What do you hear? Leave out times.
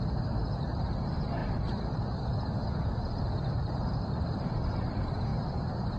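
Insects, crickets or the like, chirping steadily in a constant high-pitched drone, over a steady low rumble.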